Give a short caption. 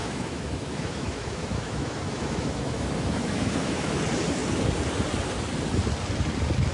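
Small surf breaking and washing up a sandy beach: a continuous rush of water that swells and eases as each wave breaks and runs up the sand. Wind buffets the microphone now and then with a low rumble.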